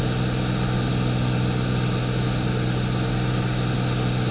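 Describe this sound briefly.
Steady drone of a high-wing light aircraft's engine and propeller in level flight: a low hum with evenly spaced overtones that holds one pitch and level throughout.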